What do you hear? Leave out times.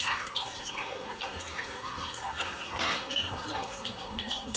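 Fish frying in oil in a pan, with a steady spatter of crackles and pops. A metal spatula clicks against the pan.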